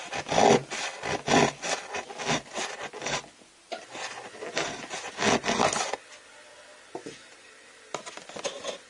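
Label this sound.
knife cutting cardboard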